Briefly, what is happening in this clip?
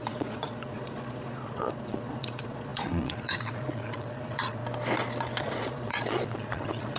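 Cutlery clinking against dishes at a meal: scattered sharp clinks and taps of spoon and chopsticks on bowls and plates.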